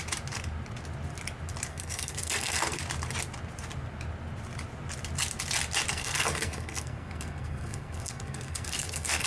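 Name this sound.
pack wrapper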